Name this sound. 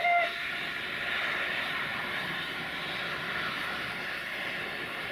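train horn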